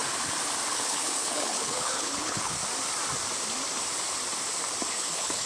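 Shallow stream flowing over bedrock: a steady rush of running water, with faint distant voices behind it.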